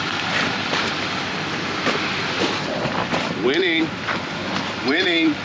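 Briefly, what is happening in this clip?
Electric off-road winch running steadily under heavy load, pulling a stuck pickup.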